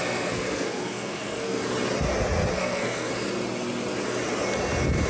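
Lindhaus Diamante upright vacuum cleaner running steadily as it is pushed over carpet, with a few low thumps near the middle and a louder one near the end.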